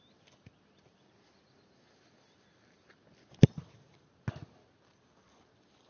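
A football kicked hard: one sharp, loud thud about three and a half seconds in, then a softer thud under a second later as the goalkeeper stops the ball.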